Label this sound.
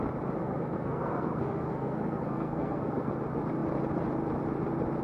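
motorcycle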